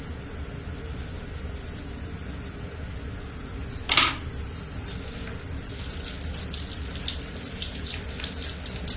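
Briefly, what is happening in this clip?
A toothbrush scrubbing a small monkey's teeth.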